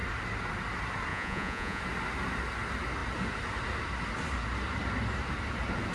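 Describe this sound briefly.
Running noise of the Kintetsu Hinotori limited-express electric train heard from inside the passenger cabin.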